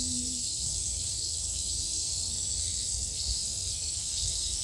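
A dense summer chorus of cicadas, a steady high shrill hiss that does not let up.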